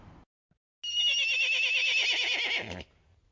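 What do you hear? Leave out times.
A horse neighing over and over.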